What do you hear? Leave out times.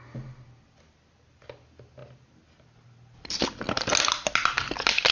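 Thin clear plastic being crumpled and crunched in the hands, a dense crackling in two long stretches with a lull between them.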